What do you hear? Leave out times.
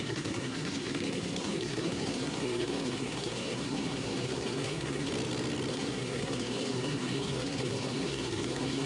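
Petrol engine converted to diesel, with raised compression and a diesel injection pump, running on diesel fuel. It runs steadily on the stand.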